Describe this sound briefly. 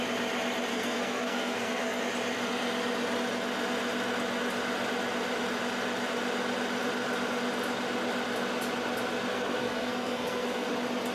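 Metal lathe running with its chuck spinning: a steady hum with a strong low tone and a hiss, as the tool takes facing passes across the nut blank.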